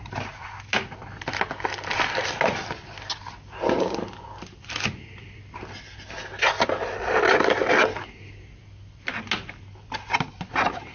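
Cardboard box and its inner cardboard tray being handled: cardboard sliding and scraping, plastic bag crinkling, with scattered light taps and clicks. The loudest rustling comes about seven and a half seconds in, followed by a brief quiet spell.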